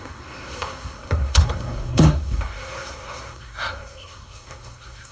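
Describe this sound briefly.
A few knocks and bumps over a faint low hum.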